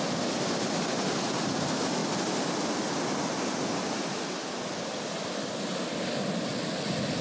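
Ocean surf breaking and washing onto a sandy beach: a steady rushing wash that eases a little midway and builds again near the end.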